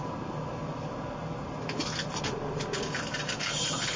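Small metal airgun pellets being handled in a metal tin: a click at the start, then from about two seconds in a run of light ticks and a brief rattle as pellets are picked out.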